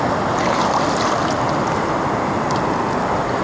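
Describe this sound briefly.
Steady rushing noise of river water and wind around a float tube, with a few faint ticks.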